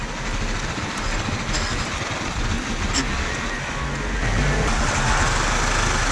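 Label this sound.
chainsaw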